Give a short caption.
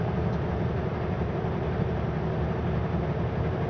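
Kenworth W900L semi truck driving, its diesel engine and road noise making a steady drone.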